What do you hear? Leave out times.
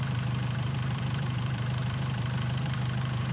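Nissan D40 Navara's 2.5-litre four-cylinder turbo diesel idling steadily.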